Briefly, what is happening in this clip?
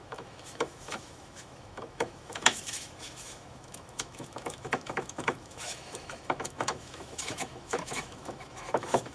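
Scattered sharp metallic clicks and taps of a small spanner working the clamp nut on a car battery's positive terminal, with the terminal and cable being handled.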